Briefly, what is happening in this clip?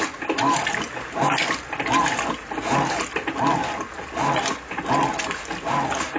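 Electrolux Ecologic 12 kg (LEC12) top-load washing machine in its wash agitation.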